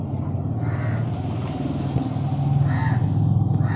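Crows cawing, a call about three seconds in and another near the end, over a steady low hum.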